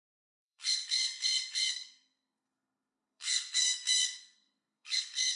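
Macaw squawking: three bouts of about four harsh, raspy calls each, separated by short pauses.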